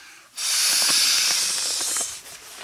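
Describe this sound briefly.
Trekology Aluft inflatable camping pillow being blown up by mouth: four long, hissing breaths pushed into its valve, with short pauses for breath between them.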